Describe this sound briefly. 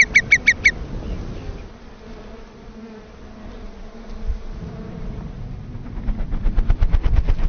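Hudsonian whimbrel calling.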